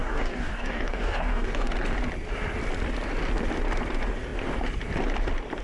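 Mountain bike riding fast down a dirt singletrack: wind buffeting the handlebar camera's microphone over tyre noise on the dirt, with the bike rattling and knocking over bumps.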